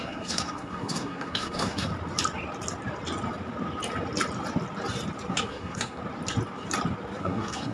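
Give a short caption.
Close-up hand-eating sounds: wet chewing and mouth clicks, with fingers gathering and mixing rice on a steel plate, as many small irregular clicks.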